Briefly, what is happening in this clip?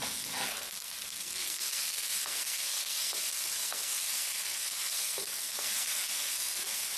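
Green beans, carrots and shallots sizzling in hot oil in a wok, with small clicks and scrapes of the spatula as they are stirred.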